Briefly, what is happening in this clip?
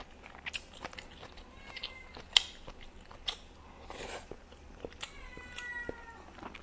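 Close-miked eating sounds: chewing and biting into pieces of chewy duck meat.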